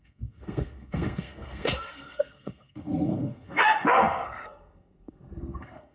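A dog barking, with two loud barks about three and a half seconds in.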